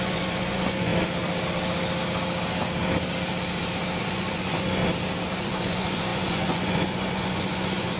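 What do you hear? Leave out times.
Automatic door spray-painting machine's spray gun hissing steadily as it atomizes paint with compressed air.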